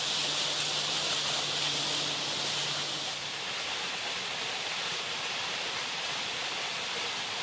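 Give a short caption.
Steady rush of flowing water, even and unbroken throughout.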